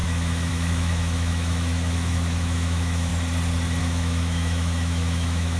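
Steady low mechanical hum of several unchanging low tones, even in level throughout.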